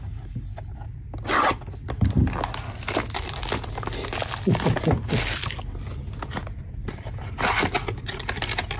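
A sealed trading-card pack's wrapper being torn open by hand, with a run of irregular rips and crinkles starting about one and a half seconds in.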